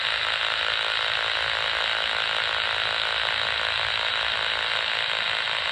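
Philips pocket AM radio's speaker giving a steady rasping buzz as it is held just over the lawn. This is the pulsed loop signal of a Husqvarna Automower boundary wire, picked up through the grass, which shows there is still signal in the buried wire at this spot.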